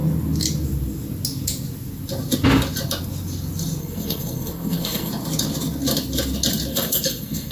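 Small metal clicks, taps and scrapes of a small plate being fitted and fixed onto a shop-made lathe flattening disc, with one louder knock about two and a half seconds in, over a faint low hum.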